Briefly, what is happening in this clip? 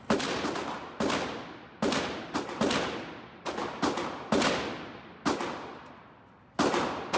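Gunshots from several shooters on an indoor range, each with a long echoing tail.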